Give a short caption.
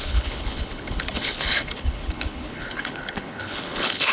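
Small knife taps and crunches as an onion is cut on a wooden board.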